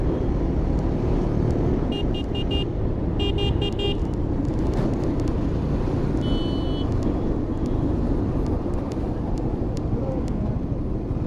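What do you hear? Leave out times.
A motorcycle running through traffic, heard from the rider's camera with heavy wind rumble on the microphone.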